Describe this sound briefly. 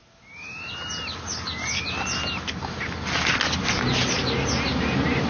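Jungle bird calls.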